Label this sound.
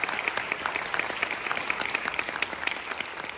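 applause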